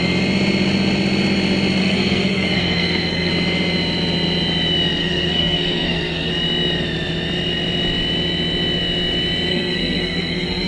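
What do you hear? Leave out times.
Corded electric Snow Joe single-stage snow thrower running with a steady motor whine as it throws snow.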